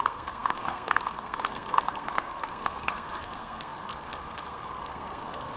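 Scattered applause from a small crowd of spectators clapping the batsmen off the field. The claps are dense for the first three seconds or so, then thin out to a few.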